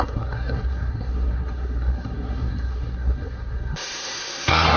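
Steady low hum of the dashcam car's engine and road noise, with a few faint clicks near the start. About four seconds in, it cuts to a short burst of TV-static hiss, then a louder, fuller sound comes in suddenly just before the end.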